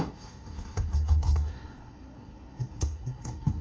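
Typing on a computer keyboard: short runs of key clicks, with a pause of about a second in the middle before a final run near the end.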